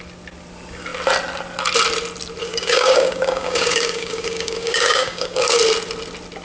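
A shaken cocktail strained from a metal cocktail shaker into stemmed glasses: faint pouring and dribbling in several short spurts, starting about half a second in.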